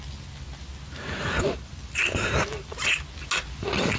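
Close-miked mouth sounds from a man in an ASMR recording: a soft breath about a second in, then three short, wet kisses in the second half.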